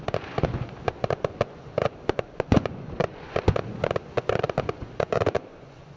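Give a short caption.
Fireworks display.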